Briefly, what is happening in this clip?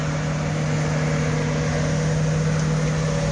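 Bucher CityCat 5000 compact street sweeper running steadily, its engine and suction fan making a constant low hum over the scrubbing noise of its spinning gutter brushes on paving.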